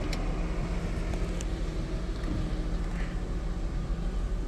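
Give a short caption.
Vehicle engine and tyre noise heard from inside the cabin while driving over a dirt road, a steady low rumble.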